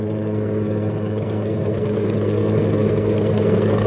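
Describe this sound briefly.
Helicopter flying in.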